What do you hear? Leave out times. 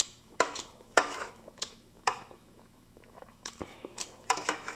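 Close-up chewing of spicy noodles: a steady run of wet mouth clicks and smacks.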